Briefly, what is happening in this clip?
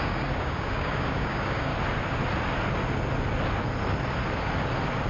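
Yamaha Fazer motorcycle riding at a steady cruise: a constant engine drone under loud wind rushing over the microphone.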